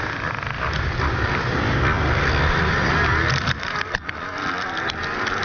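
Yamaha YZ250F four-stroke single-cylinder motocross bike engine running hard under throttle, heard close up from the onboard camera, with the pack's other bikes around it. A little past halfway the throttle eases off briefly, with a few sharp knocks, then it pulls again.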